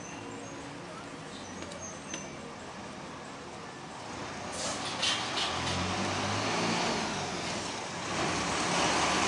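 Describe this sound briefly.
A motor vehicle passing on the street.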